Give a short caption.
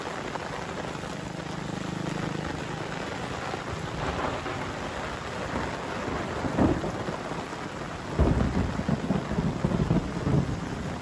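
Heavy rain falling steadily.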